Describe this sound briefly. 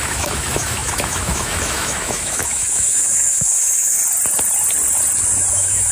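Water trickling in a shallow channel.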